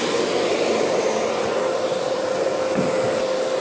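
Steady machine whir with a constant hum, with a light knock about two and a half seconds in.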